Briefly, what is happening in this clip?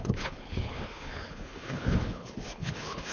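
Irregular rustles and knocks of gear being handled and rummaged through.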